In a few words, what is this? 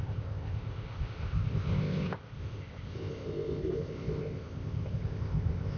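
motor rumble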